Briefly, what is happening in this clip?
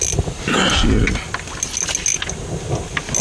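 Ice-fishing reel's drag clicking in a series of short runs as a hooked fish pulls line out against the loosened drag, with a few low knocks in between.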